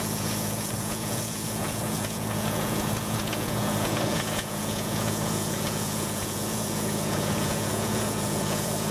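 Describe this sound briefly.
Warthog hydrojetting nozzle blasting high-pressure water through a blocked 4-inch pipe, cutting through the blockage: a steady hiss of spray with a low steady hum underneath.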